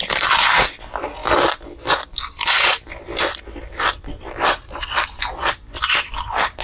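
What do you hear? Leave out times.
Hard frozen ice being bitten and chewed from a bar on a stick, close to clip-on microphones. There is a steady, irregular run of sharp crunches and crackles, with heavier clusters of bites now and then.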